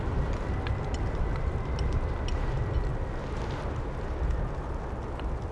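Steady wind blowing, strongest in the low end, with many small scattered clicks over it.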